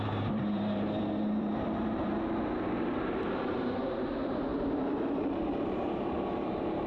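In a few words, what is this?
race car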